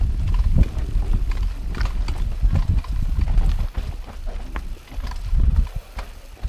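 Downhill mountain bike rattling and knocking as it rolls fast over a bumpy dirt singletrack, with a dense low rumble of tyres and riding under many irregular sharp knocks.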